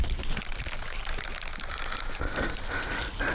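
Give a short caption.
A hooked green sunfish splashing at the surface as it is reeled to the side of a kayak and lifted out of the water.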